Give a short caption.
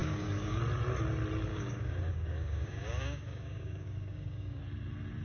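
ATV (quad) engine running under way, its pitch rising and falling as the throttle opens and closes, with knocks and rattles from the ride.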